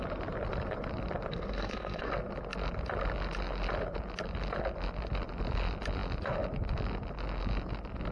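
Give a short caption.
Riding noise from a bicycle: wind on the microphone and a steady low rumble from the road. Sharp clicks and rattles come at irregular moments, a dozen or so in all.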